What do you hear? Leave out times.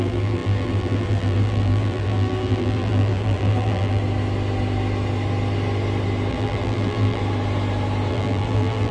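Class 319 electric multiple unit's traction motors whining under acceleration, heard from inside the carriage: several tones rise slowly in pitch as speed builds, over a steady low hum.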